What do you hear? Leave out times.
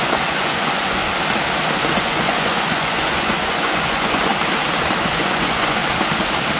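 Steady rain falling: an even hiss with the patter of drops.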